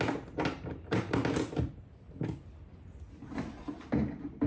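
Irregular knocks and clicks of hard plastic and metal mounting hardware being handled while a dinghy-wheel bracket is fitted to a jon boat's transom, several clustered about a second in and again near the end.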